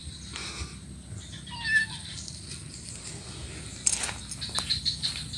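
A kitten gives one short meow about one and a half seconds in, with a few sharp clicks scattered around it.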